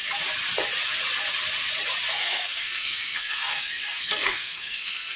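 Chopped tomatoes and onion masala with turmeric sizzling in hot oil in a kadai as a spatula stirs the pan. The sizzle cuts off suddenly near the end.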